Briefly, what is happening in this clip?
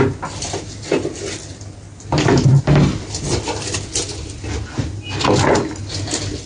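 Chopped vegetables being pushed by hand into the neck of a large plastic jug: several irregular bouts of rustling and hollow plastic knocks, with quieter stretches between.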